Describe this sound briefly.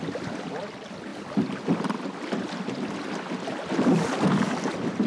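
Water rushing and splashing along the hull of a plywood Goat Island Skiff sailing fast in a good breeze, with wind buffeting the microphone.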